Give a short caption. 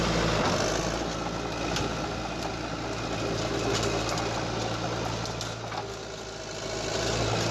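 Komatsu D31P-18 crawler dozer's diesel engine running as the machine is worked, its sound swelling and easing several times, with a few sharp knocks along the way.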